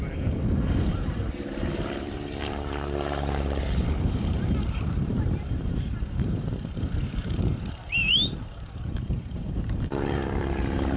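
Stearman biplane's radial engine and propeller droning in the air during an aerobatic routine, growing stronger near the end. A short rising whistle sounds about seven and a half seconds in.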